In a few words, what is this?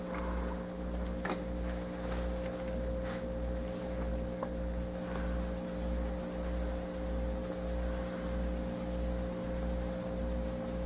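hum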